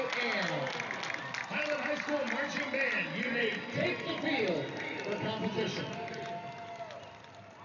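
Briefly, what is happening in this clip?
Stadium PA announcer's voice echoing through the stadium, over cheering and scattered clapping from the stands.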